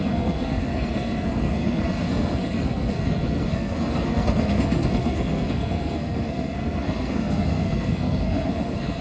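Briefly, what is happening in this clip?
Freight train of covered hopper cars rolling past on steel wheels.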